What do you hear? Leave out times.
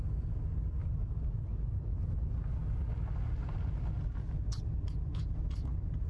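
Steady low rumble of a car being driven.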